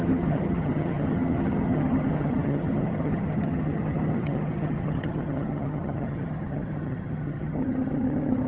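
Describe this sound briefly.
Honda CRF250L's single-cylinder four-stroke engine running on the move, its revs climbing and dropping back several times as the throttle is worked, over a steady rush of road and wind noise.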